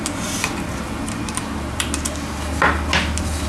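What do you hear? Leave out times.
Small sharp clicks and taps of a precision screwdriver and small metal parts on an iPod touch 4th-generation frame during reassembly, scattered and irregular.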